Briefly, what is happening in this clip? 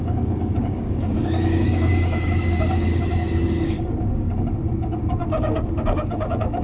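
Concrete mixer truck's diesel engine running steadily on the road.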